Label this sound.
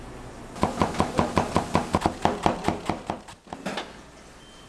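cutting board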